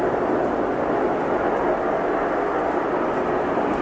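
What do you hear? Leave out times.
Twin-engine jet airliner on final approach, its turbofan engines giving a steady, continuous rumble.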